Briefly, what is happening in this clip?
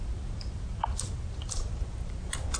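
Irregular bursts of sharp clicking from a baitcasting reel and rod as a surface stick lure is twitched and reeled in, over a low steady rumble.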